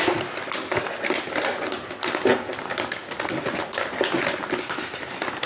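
Newspaper crinkling and rustling as hands unwrap a newspaper-wrapped package, a steady run of small crackles throughout.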